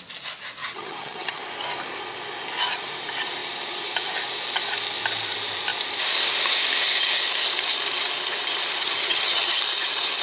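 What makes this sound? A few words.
chopping and frying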